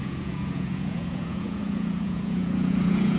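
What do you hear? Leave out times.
Road traffic passing along a roadside.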